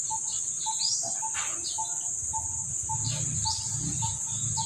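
Garden ambience: a constant high-pitched insect drone, a short note repeating about three times a second, and scattered bird chirps.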